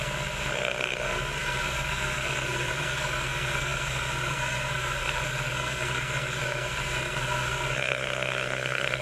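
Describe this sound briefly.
Biplane's piston engine running steadily in cruise flight, mixed with heavy wind rush over the wing-mounted camera's microphone. It holds an even, unbroken drone with no change in pitch.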